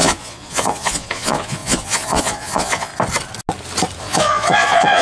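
Steel cleaver chopping herbs finely on a wooden chopping block, quick uneven strokes about three a second. Near the end a chicken calls with a drawn-out cry over the chopping.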